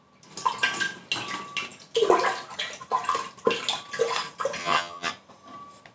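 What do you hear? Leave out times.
Kitchen utensils clinking and knocking against a stainless-steel saucepan and a glass bowl while liquid is poured.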